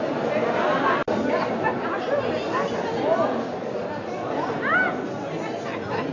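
Hubbub of many people talking at once at tables in a large hall, a dense chatter with no single voice standing out. The sound drops out for an instant about a second in.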